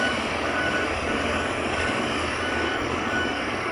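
XCMG motor grader's diesel engine running steadily as the machine works over loose gravel, an even, unbroken machine noise.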